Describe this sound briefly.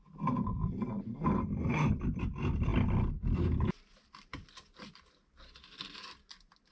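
Workshop sounds of taking apart a trench rammer's top end.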